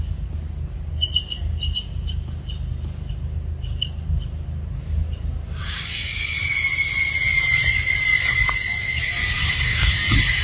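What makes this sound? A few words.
insects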